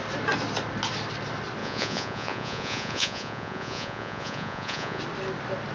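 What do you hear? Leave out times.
A sheet of origami paper rustling and crinkling as it is creased and folded by hand, with short crisp crackles scattered irregularly over a steady low background hum.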